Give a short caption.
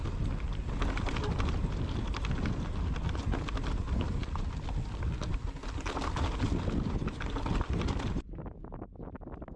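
Wind buffeting a camera microphone while mountain bikes ride down a rocky trail, with the tyres and bike knocking and rattling over the rocks.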